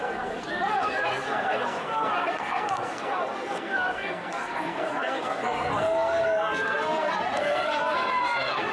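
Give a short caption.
Crowd of spectators in the stands, many voices talking over one another.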